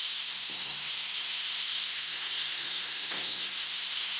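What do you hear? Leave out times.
CNC plasma cutting torch hissing loudly and steadily as it cuts through a steel pipe.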